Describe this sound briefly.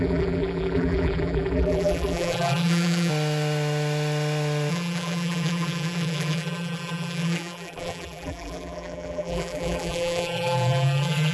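A ported Homelite Super XL Auto two-stroke chainsaw running.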